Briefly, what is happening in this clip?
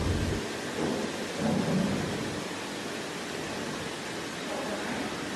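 Water gushing from filling hoses into large plastic jugs, a steady loud rushing and splashing as the jugs fill to overflowing.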